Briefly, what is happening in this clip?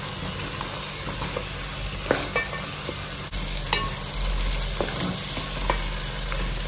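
A wooden spoon stirring beef, potatoes and tomato sauce in an aluminium cooking pot, the stew sizzling steadily underneath, with scattered short clicks and scrapes of the spoon against the pot.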